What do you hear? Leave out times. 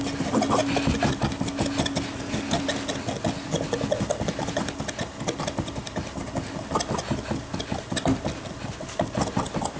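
Palette knife dabbing and scraping thick oil paint onto a canvas board: faint, irregular small taps and scrapes, with a few sharper clicks.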